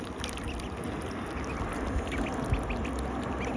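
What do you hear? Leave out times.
Young ducklings squeaking with excitement: many short, high peeping calls overlapping throughout, with low rumbles now and then.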